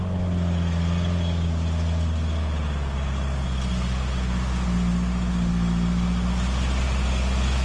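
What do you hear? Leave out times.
Vehicle engine running steadily.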